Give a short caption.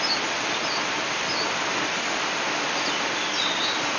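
Steady rush of a waterfall pouring onto rocks, with short bird chirps scattered over it.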